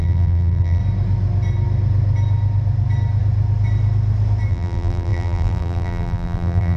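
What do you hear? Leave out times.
Passenger trains moving through a station with a heavy, steady rumble.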